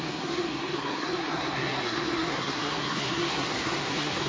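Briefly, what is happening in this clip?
Hot air rework station blowing steadily at a low airflow setting, with a steady hum, heating a laptop motherboard inductor to melt its solder for removal.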